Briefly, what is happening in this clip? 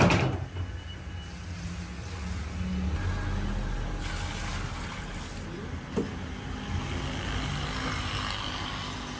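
Belt-driven electric dough mixer running with a steady low hum.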